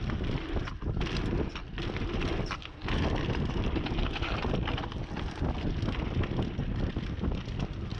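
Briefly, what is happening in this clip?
Mountain bike tyres rolling over packed dirt and loose stones, with quick knocks and rattles from the bike over the rough surface and wind buffeting the microphone.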